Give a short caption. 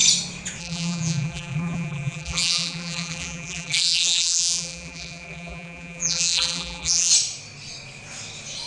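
Domestic canary singing vigorously: repeated loud bursts of high chirps and trills, with a steady high tone underneath.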